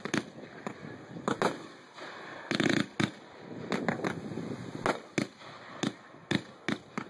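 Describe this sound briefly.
Consumer firework cakes firing.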